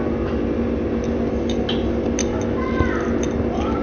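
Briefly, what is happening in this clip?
Fingers mixing rice on a steel plate: scattered light clicks and taps against the metal.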